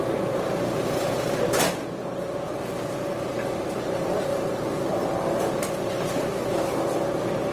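Cabin ambience of a stationary 413/455-series electric train car: a steady hum with one constant mid-pitched tone from the car's onboard equipment, a short burst of rushing noise about one and a half seconds in, and a few faint clicks.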